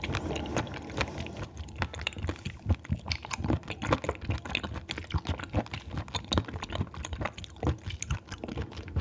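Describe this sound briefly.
Close-miked wet chewing of raw baby squid: a steady stream of small squishy clicks and mouth smacks.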